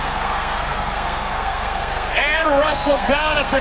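Televised football broadcast audio: steady stadium crowd noise, with a commentator's voice coming in after about two seconds.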